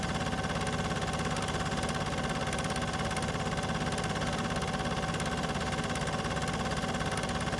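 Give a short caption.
Cine film projector running steadily: an even motor hum with a fast, regular mechanical chatter from the film-advance mechanism.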